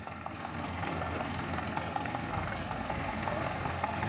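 Diesel engine of a Mitsubishi Fuso light truck running as it comes down a steep wet slope toward the listener, getting louder over the first second and then holding steady.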